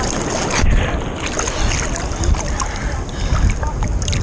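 Seawater splashing and sloshing against a surfboard and the action camera at water level. A loud splash comes about half a second in, then steadier lapping water.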